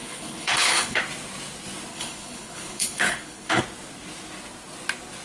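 Handling noises from fitting double-sided tape to the edges of a tablet's LCD display module: a short scratchy rasp about a second in, then a handful of sharp clicks and taps between about three and four seconds in, and one faint click near the end.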